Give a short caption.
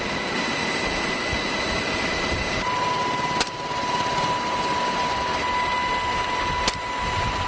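Helicopter in flight: a steady turbine whine over dense rotor and engine noise.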